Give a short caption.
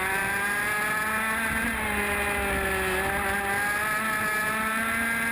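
IAME X30 125cc two-stroke kart engine, recorded on board, running hard through a lap. Its revs climb along the straights and fall away under braking into corners.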